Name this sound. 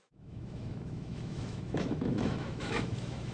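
room tone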